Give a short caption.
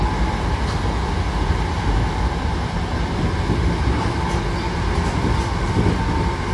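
Hankyu Kobe Line commuter train running between stations, heard from inside the passenger car: a steady rumble of wheels and running gear, with faint steady tones over it and a few sharp knocks.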